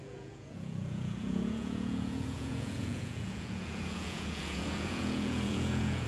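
A motor vehicle's engine running close by in street traffic, swelling up about half a second in and staying loud. Three short high beeps sound near the end.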